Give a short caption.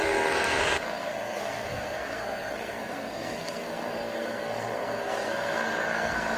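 Paramotor trike's engine and propeller droning in flight.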